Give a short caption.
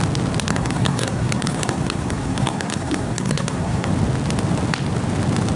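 Steady crackling noise: a constant hiss with frequent irregular crackles and a low hum underneath.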